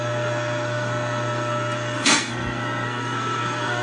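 Steady electrical hum of a running rotary phase converter. About two seconds in comes a single loud clunk of a heavy disconnect switch being thrown on.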